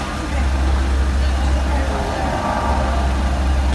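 Steady low rumble of idling road traffic, with a vehicle passing and swelling about two seconds in.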